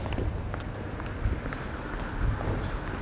A recording near the waterfront then on place Saint Michel, a sunday in spring its usually crowded, with a flea market and peoples at cafés and restaurants. We can hear the echo of the empty place with the few people talking.
The place where I live, never sounded like that before.
Nouvelle-Aquitaine, France métropolitaine, France, 29 March, 12:30